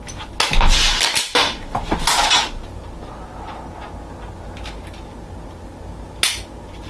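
Semi-automatic pistol loaded with dummy rounds, handled in a dry-fire tap-rack drill: a sharp click about half a second in, then a run of clicks and clatter as the magazine is tapped and the slide racked. Another sharp click comes near six and a half seconds in, followed by more handling clatter near the end.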